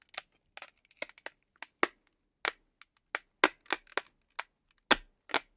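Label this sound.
velcro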